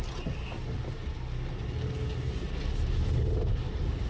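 Low, steady road rumble of a car driving on rain-wet streets, swelling briefly a little past three seconds in.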